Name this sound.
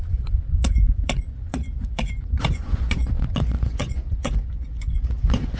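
concrete blocks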